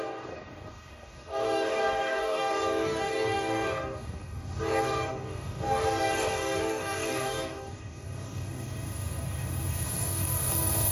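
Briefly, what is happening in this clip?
CSX freight train's locomotive air horn sounding a multi-note chord in a series of long and shorter blasts as it approaches a grade crossing.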